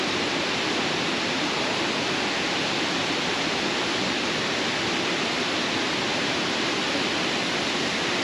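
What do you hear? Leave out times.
Kravica waterfall's cascades: a steady, unbroken rush of falling water.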